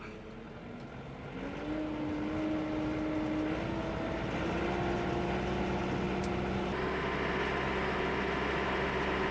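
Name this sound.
tractor engine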